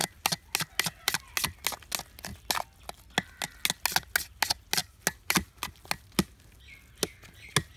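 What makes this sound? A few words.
dough beating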